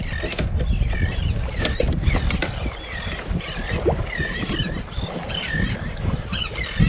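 Baitcasting reel being cranked under heavy load against a big fish, giving a squeaky whir that dips and rises with each turn of the handle, a little over once a second. Wind rumbles on the microphone underneath.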